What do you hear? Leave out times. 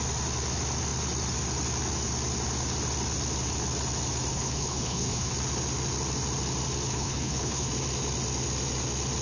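Avro Lancaster's Rolls-Royce Merlin V12 piston engines running during a ground run-up, a loud steady drone.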